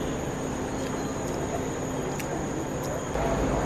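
Steady background ambience with a continuous high-pitched whine, and a few faint clicks of a metal spoon against the plate. A low rumble comes in about three seconds in.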